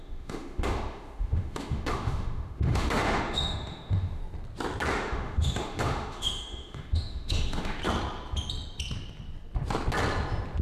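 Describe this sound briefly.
Squash rally: sharp smacks of the ball off rackets and the front and glass walls, mixed with short squeaks of court shoes on the floor.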